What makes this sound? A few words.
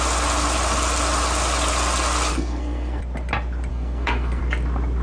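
faucet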